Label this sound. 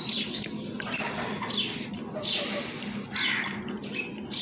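chicken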